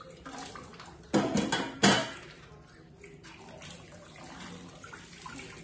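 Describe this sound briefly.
Kitchen tap running while a large pot is washed in a sink, with a few sharp clanks of the pot against the sink.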